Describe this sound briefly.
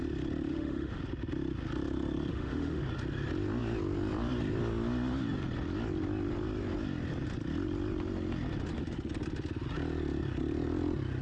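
GasGas EX 250F four-stroke single-cylinder dirt bike engine under way, its note rising and falling again and again as the throttle is worked, over a steady rattle and rush of the ride.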